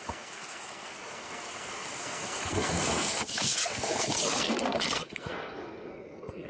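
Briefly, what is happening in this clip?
Whitewater rapid rushing.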